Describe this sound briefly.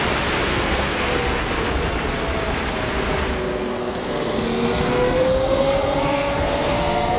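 Heavy wind rush over a motorcycle-mounted camera at racing speed on track.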